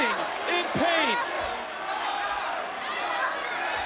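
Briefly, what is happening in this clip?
Arena crowd shouting and cheering, many voices overlapping, with a few dull thumps.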